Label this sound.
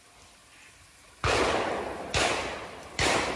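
shotgun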